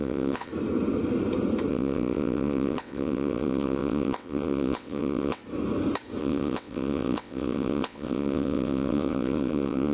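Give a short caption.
Hand hammer striking a red-hot steel wood rasp held in tongs on a round post anvil.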